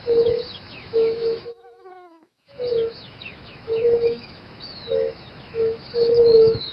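A chorus of European fire-bellied toads calling from a pond: short, mellow, single-pitched hoots repeated about once a second, with several voices overlapping and small birds twittering high above them. The sound drops out for about a second between one and a half and two and a half seconds in, and a few low thumps come near the end.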